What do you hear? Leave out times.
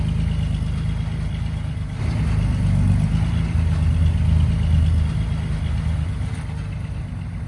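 Komatsu D20P bulldozer's diesel engine running steadily, its note shifting as the load changes.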